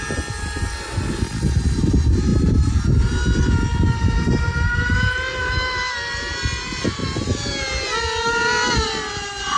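Small electric RC foam-board plane's motor and propeller whining overhead, a steady high-pitched tone whose pitch wavers in the second half as it manoeuvres. Wind buffets the microphone for the first half or so.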